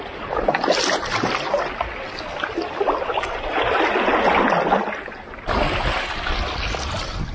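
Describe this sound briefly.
Kayak paddle strokes splashing, with water washing along the hull.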